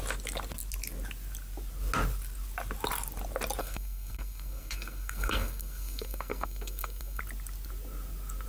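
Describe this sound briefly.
Bites snapping off pieces of a hard chocolate axe.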